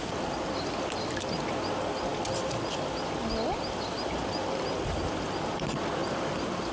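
Steady outdoor background noise with a few light clicks and a sharper double click about five and a half seconds in. A faint high chirp repeats about three times a second through the second half.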